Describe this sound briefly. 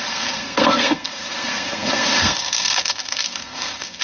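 Chopsticks stirring and tossing spaghetti in a creamy mentaiko sauce in a metal mess tin.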